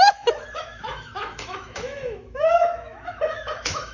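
People laughing in repeated short bursts, with high, wavering giggles and snickers.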